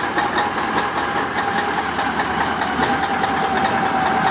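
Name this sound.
diesel engine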